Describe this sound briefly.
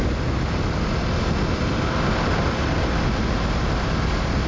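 Kawasaki Z650's parallel-twin engine running under way, largely buried under steady wind noise on the microphone.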